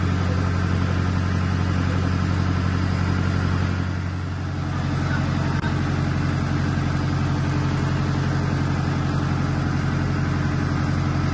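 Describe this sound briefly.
Ship's engine-room machinery running.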